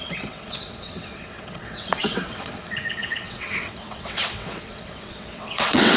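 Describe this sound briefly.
Hard plastic Beckett (BGS) graded-card case being squeezed at the corner with pliers under a cloth until it cracks open.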